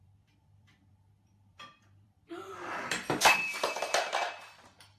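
A white ceramic bowl pulled off a kitchen counter by a cat crashes onto a hard floor and breaks, with dry cat food scattering. A light knock comes about one and a half seconds in, then the crash and clatter last about two and a half seconds.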